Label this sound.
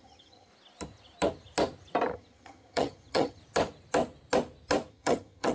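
wood chopping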